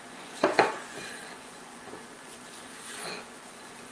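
Hands folding a flour tortilla on a plate: soft rubbing and handling, with one sharp knock against the plate a little under a second in.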